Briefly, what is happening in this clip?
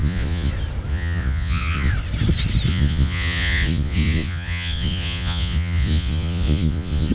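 A flock of black-headed gulls calling, many short harsh arching cries overlapping throughout, over a steady low rumble.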